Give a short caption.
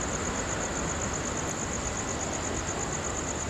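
Crickets trilling steadily in one high, even band over a low background hum.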